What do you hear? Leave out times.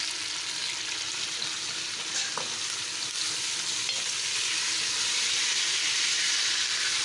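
Chicken pieces with tomato and green chilli sizzling in oil in a pot, while a wooden spatula stirs and now and then knocks against the pot with sharp clicks.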